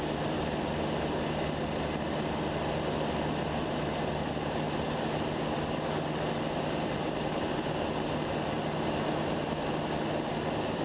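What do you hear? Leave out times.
Single-engine floatplane's engine and propeller running steadily in cruise flight, heard from inside the cabin as a constant low hum under a thick rush of noise.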